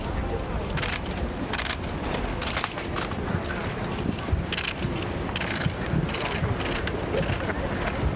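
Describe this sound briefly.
Outdoor ambience.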